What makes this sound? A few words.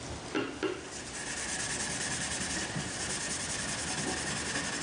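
steel wool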